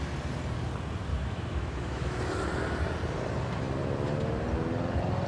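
Street traffic at an intersection: small motorcycle engines and a minivan running, with one engine rising steadily in pitch as it accelerates in the second half.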